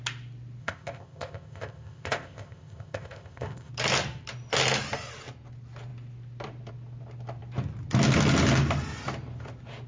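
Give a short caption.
Ryobi cordless impact driver backing screws out of a plastic keyboard case in about ten short bursts of rapid hammering.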